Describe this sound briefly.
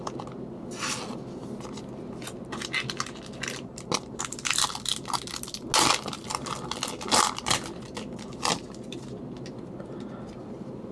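Foil wrapper of a trading-card pack being torn open by hand: a run of crinkles and rips.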